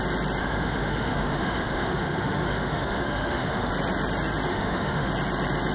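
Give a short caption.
Tractor engine running steadily at an even pitch and level throughout.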